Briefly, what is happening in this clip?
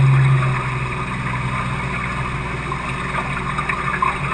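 A 50 hp outboard motor drones steadily under way.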